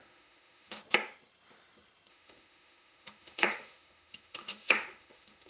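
Chef's knife chopping slices off a raw potato onto a bamboo cutting board: a few sharp, irregular strikes, the loudest about a second in, near the middle and near the end, with lighter clicks between.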